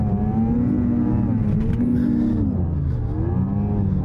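Ski-Doo snowmobile engine running under throttle through deep powder, its revs falling and rising several times.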